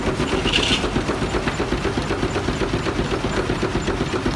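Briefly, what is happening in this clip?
1924 Frick portable steam engine running steadily with a regular beat, belt-driving a sawmill.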